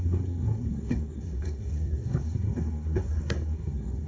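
Scattered faint metallic clicks and taps as a motorcycle's magneto flywheel rotor is handled and fitted onto the crankshaft, with a sharper click near the end, over a steady low hum.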